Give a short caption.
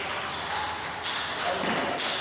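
Table tennis rally: the ball clicking off paddles and table in quick alternation, with voices talking in the background.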